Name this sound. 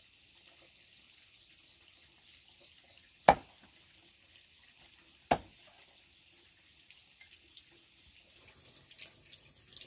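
water drip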